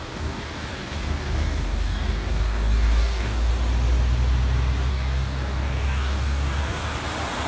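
City traffic on a rain-soaked road: tyres hissing on the wet asphalt as vehicles pass, with a deep rumble that builds about one and a half seconds in and fades near the end.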